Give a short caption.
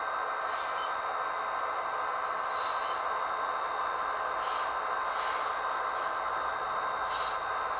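H0-scale model train running along the track, heard up close from on board: a steady whine from the small electric motor over the rolling of the wheels.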